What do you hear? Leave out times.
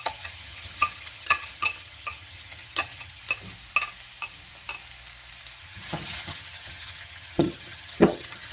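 Chopped onion sizzling as it goes into hot oil in a nonstick frying pan.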